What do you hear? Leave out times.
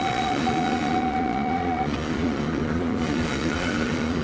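Norfolk Southern freight train's diesel locomotives passing close by under power, a steady loud engine drone with wheels on rail.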